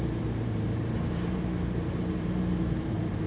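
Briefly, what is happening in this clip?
Jaguar E-Type's inline-six engine idling steadily.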